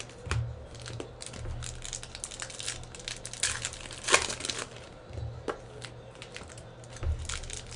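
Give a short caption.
Plastic foil wrapper of a 2016 Donruss basketball hobby pack crinkling and tearing as it is handled and opened, with irregular sharp crackles.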